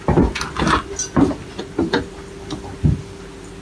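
Light, irregular clicks and knocks of a fondue burner, matches and tableware being handled on a table, about eight in all, over a faint steady hum.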